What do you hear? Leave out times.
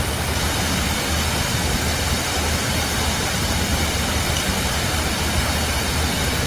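Steady rushing of Tempesta Falls, whitewater pouring over rock ledges in a gorge.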